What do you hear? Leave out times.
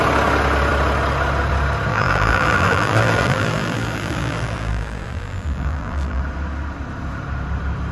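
Iveco Stralis 460 tractor unit's six-cylinder diesel engine idling steadily.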